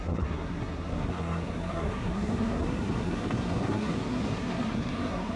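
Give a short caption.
Motorhome engine running steadily at low speed, heard from inside the cab as a low drone.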